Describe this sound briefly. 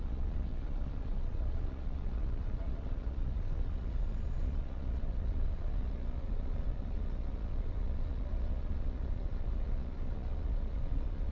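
Land Rover Discovery 3's engine idling, a steady low rumble heard from inside the cabin.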